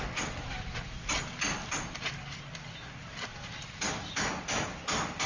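Wet clothes rubbed together by hand in a basin of soapy water: a run of short swishing scrub strokes, about three a second, easing off for a moment in the middle and picking up again.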